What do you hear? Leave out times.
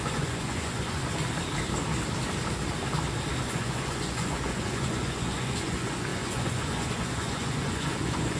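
Steady outdoor background noise: an even, rushing hiss like running water, with a thin constant high whine above it.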